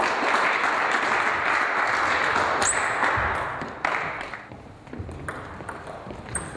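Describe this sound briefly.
Table tennis ball clicking sharply off bats and table during rallies.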